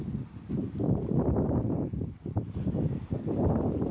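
Wind buffeting the microphone: a loud, gusty rumble that swells and dips.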